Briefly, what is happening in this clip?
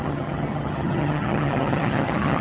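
Distant rumble of a high-rise building collapsing.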